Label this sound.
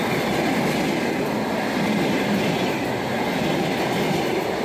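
train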